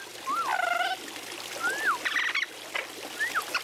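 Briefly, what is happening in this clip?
Garden fountain water splashing and trickling steadily while a bathing parrot gives many short whistles and squawks that bend up and down in pitch.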